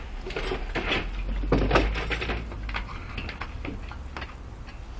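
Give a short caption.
A dog pawing and splashing at water in a plastic bucket.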